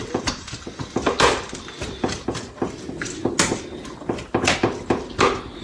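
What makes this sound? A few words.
handling knocks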